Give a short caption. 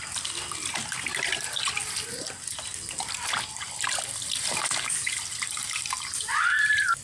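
Hands splashing and rubbing small cucumbers and green onions in a stainless steel bowl of water: irregular drips, sloshes and small clicks.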